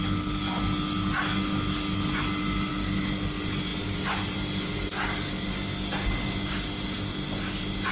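Wooden spatula stirring and pressing wheat flour through hot ghee in a nonstick frying pan, making soft scattered scrapes and light taps against the pan, over a steady low hum.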